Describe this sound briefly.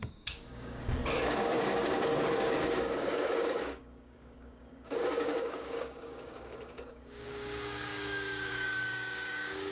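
Power-tool work on plywood: two short bursts of tool noise.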